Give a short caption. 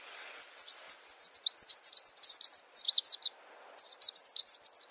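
Small birds chirping in rapid bursts of high, twittering notes, phrase after phrase with short pauses between and a few scattered single chirps.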